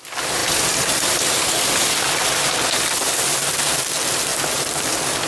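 Steady hiss of heavy snow falling in a blizzard, with a few faint ticks. It fades in from silence over the first half second.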